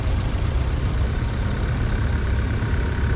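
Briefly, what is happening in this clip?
Vintage farm tractor engines running steadily as the tractors drive slowly past, a continuous low rumble.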